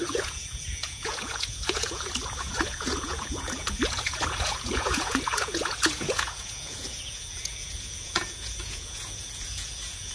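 Shallow water in a weedy pool splashing and sloshing in irregular short bursts as it is worked by hand and machete, dying away about six seconds in. A steady high trilling of night insects runs underneath.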